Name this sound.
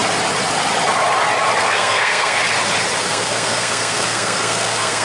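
water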